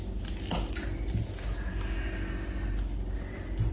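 A few faint, light clicks and taps of tarot cards being picked up and handled on a table, over a low steady room hum.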